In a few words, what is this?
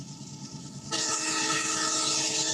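train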